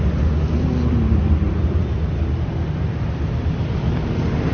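Steady low rumble of roadside traffic noise, with no distinct events standing out.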